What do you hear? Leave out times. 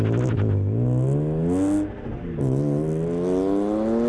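Supercharged BMW M3 E46's straight-six accelerating hard through the gears.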